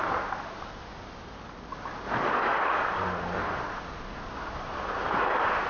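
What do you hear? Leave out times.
Small waves washing up on a pebble shore.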